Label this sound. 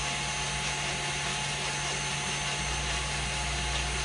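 motor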